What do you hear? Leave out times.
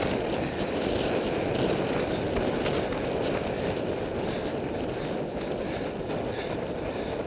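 Steady rush of wind on the microphone of a camera on a road bike riding at speed, with road noise from the tyres and fine rattling ticks throughout.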